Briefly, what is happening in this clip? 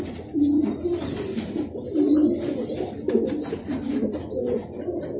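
Domestic pigeons cooing continuously.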